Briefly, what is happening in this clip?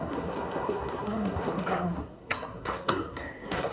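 Computerised domestic sewing machine running at a steady, even stitching rhythm as it sews through thick, wadded layers of fabric.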